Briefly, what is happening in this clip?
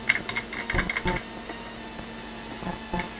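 Typing on a computer keyboard.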